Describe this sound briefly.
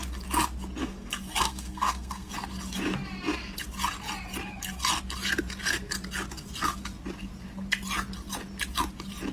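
Hard ice cubes being bitten and crunched between the teeth: a dense, irregular run of sharp cracks and crunches over a steady low hum.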